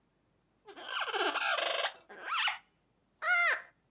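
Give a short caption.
A macaw squawking.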